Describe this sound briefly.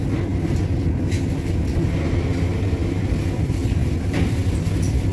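Steady low rumble inside a light-rail car's cabin.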